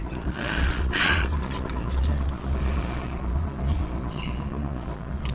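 Steady low rumble of wind buffeting the microphone, with rustling and small clicks from hands handling a fishing line and hook, and a short burst of rustle about a second in.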